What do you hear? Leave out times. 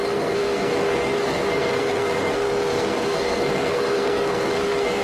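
Helicopter engine and rotors running steadily in cruise flight, heard from inside the cabin: a loud, even drone with a constant high whine over it.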